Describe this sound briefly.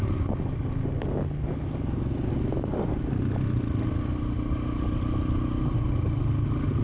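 Yamaha TT-R125 dirt bike's single-cylinder four-stroke engine running close to the microphone.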